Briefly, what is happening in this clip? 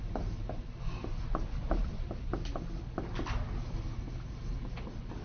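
Writing by hand on a board.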